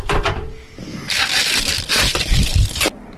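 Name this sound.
water pouring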